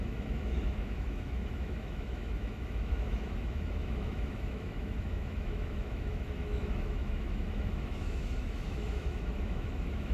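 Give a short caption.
A freight train of autorack cars rolling past, a steady rumble and rattle of steel wheels on the rails.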